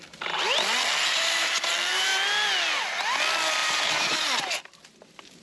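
Makita 18-volt cordless electric chainsaw running for about four seconds, starting about half a second in. Its motor whine dips in pitch midway as the chain bites into bamboo, then winds down when the trigger is released.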